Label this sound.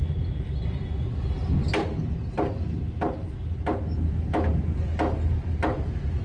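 knocking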